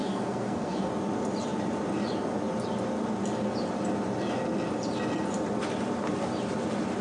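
Thin stream of tap water running steadily into a sink basin, with scattered faint short high chirps over it.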